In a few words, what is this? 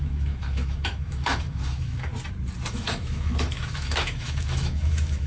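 clicks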